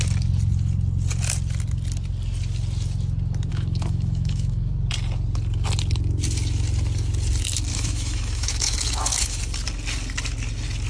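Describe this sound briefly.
Rustling and crinkling of fine garden netting and vine leaves as grape bunches are handled and picked, with scattered snaps and crackles.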